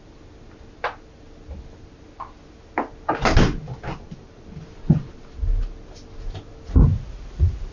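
Bottles clinking in a refrigerator door shelf as a plastic bottle is lifted out, then the fridge door shutting with a thud about three and a half seconds in. Near the end, a plastic bottle of sparkling water is knocked down onto a wooden tabletop.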